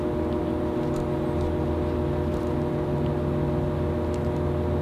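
Steady background hum made of several constant tones, like a fan or machinery running. A few faint light clicks from hands handling the wire and connector sound over it.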